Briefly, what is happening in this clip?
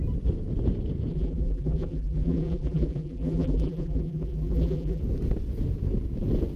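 Wind buffeting an action-camera microphone: a loud, steady low rumble.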